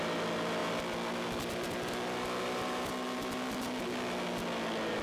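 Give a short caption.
Triumph Tiger 1200's three-cylinder engine under way, its pitch climbing under acceleration and dropping at gear changes and when slowing for corners.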